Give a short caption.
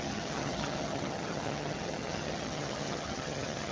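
Surf breaking and washing up a beach: a steady rush of waves with no let-up.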